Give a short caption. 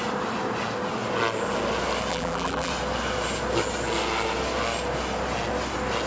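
JR Forza 450 electric radio-controlled helicopter flying aerobatics: a steady high whine with the buzz of its spinning rotors, holding a constant pitch with small swells as it manoeuvres.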